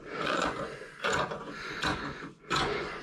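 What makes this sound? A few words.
scissors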